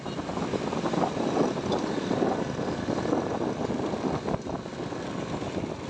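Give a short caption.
Motorcycle under way: the engine running steadily, buried in heavy wind rush on the rider's microphone.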